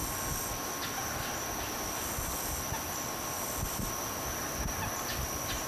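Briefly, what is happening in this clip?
Outdoor ambience through an old camcorder's microphone: steady hiss with a faint high steady whine, a few short low thumps, and a few faint short chirps.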